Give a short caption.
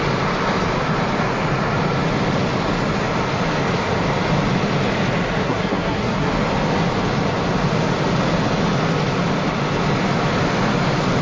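Road noise inside a moving car: a steady rumble of tyres and wind.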